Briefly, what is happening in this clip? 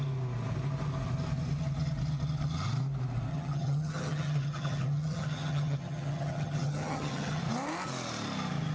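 Classic Ford Mustang engine revved repeatedly with the car standing still.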